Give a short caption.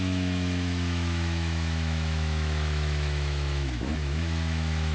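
BMW R 1250 GS Adventure's 1254 cc boxer-twin engine running through an HP Sport silencer.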